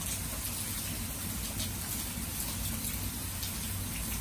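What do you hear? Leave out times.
Steady rain falling, an even hiss with many small drop ticks and a low rumble underneath.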